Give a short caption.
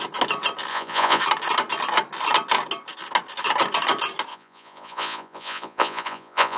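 Hand ratchet clicking in quick runs as the radiator and fan shroud bolts are tightened, with scattered clinks of tools and bolts before it.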